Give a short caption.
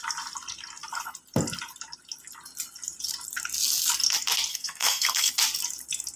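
An egg frying in hot oil in a pan, sizzling with frequent crackling pops.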